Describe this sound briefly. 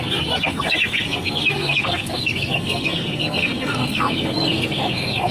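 Free-range chickens clucking and calling without a break, a dense high chatter of many birds.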